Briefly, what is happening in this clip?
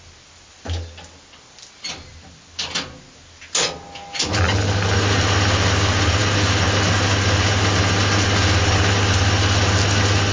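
A few sharp knocks as the work is handled.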